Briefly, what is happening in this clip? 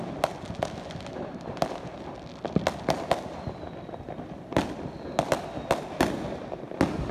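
Fireworks and firecrackers going off all around.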